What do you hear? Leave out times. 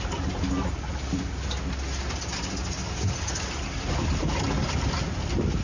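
Open-sided safari truck driving over a rough track: a low rumble of engine and wind buffeting the microphone, with scattered bumps and rattles.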